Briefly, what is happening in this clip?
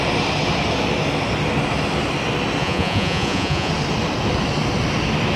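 Jet noise from a climbing Boeing 747-400 freighter's four engines at takeoff power: a steady, dense roar with a strong hissing band high up, holding level as the jet climbs away.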